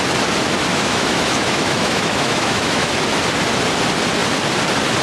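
Steady, even hiss of room tone and recording noise, with nothing else sounding.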